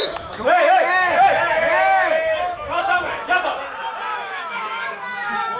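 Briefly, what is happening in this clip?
Several men's voices shouting and talking over one another: spectators and players calling out at a football match.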